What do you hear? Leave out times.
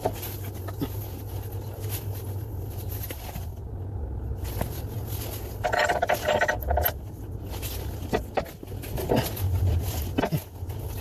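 Scattered metallic clinks and clicks as a ring spanner is fitted and turned on the forcing screw of a ball joint press tool, pressing a seized rear lower ball joint out of its hub carrier, over a steady low hum.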